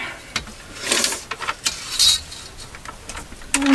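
A folded sheet of paper being handled and its crease pressed flat by hand on a wooden table: a few short rustles and scrapes, the sharpest about two seconds in.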